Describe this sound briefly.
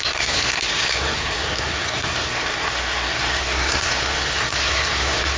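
Oil sizzling and crackling in a cast-iron kazan as lyulya kebabs on skewers fry over potatoes.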